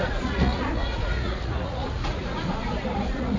Minsheng St., Hukou Township - vendors selling voice
All kinds of vendors selling voice, walking In the Market
Hsinchu County, Taiwan